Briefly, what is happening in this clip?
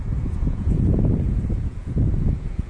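Wind buffeting the microphone in gusts, a heavy low rumble that eases briefly a few times.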